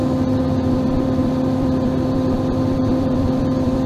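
A steady hum: one constant low tone with its overtones over faint background noise, unchanging throughout.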